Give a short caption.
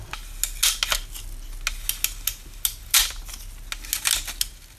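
Irregular sharp metal clicks and knocks from a rusty pre-war JEP clockwork toy locomotive being handled, with its winding key fitted against the seized mechanism.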